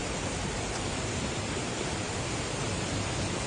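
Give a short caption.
Steady rushing of a swollen, brown flooded river pouring past in a torrent.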